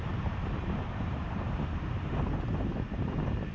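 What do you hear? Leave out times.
Steady wind buffeting the microphone of a camera on a moving car, over the low rumble of road and tyre noise.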